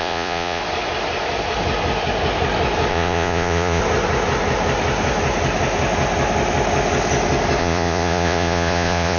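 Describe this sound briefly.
Diesel-electric freight locomotive engine being started up.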